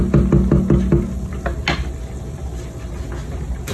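Wooden spoon stirring tomato sauce in a stainless steel pot, knocking against the pot in a quick, even rhythm of about seven strokes a second that stops a little over a second in. Two single sharp clicks follow, one near the middle and one near the end.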